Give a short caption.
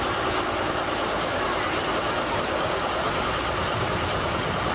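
MÁV Mk45 narrow-gauge diesel-hydraulic locomotive running under load as it hauls the train, heard from an open-sided carriage together with the steady rumble and clatter of the carriage wheels on the rails.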